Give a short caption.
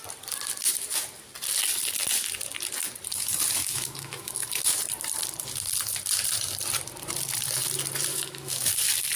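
Brown packing tape and plastic wrap being cut with a utility knife and peeled and torn off a parcel: continuous crinkling and tearing, with a few sharp ticks.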